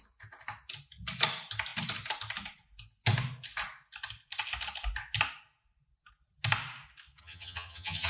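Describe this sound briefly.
Typing on a computer keyboard: quick runs of keystrokes separated by short pauses.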